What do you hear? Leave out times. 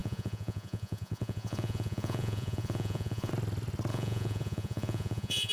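Home-built Honda 67-style motorcycle's small single-cylinder four-stroke engine catching after a kick start and running loudly at a standstill.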